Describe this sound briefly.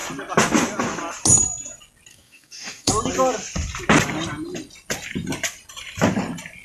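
Men's voices talking and calling.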